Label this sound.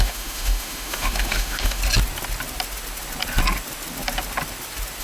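crampons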